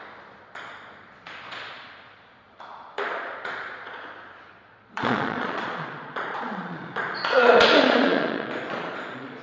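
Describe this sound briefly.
Table tennis ball clicking back and forth off the paddles and the table in several short rallies, with pauses between points. Short voices call out between points.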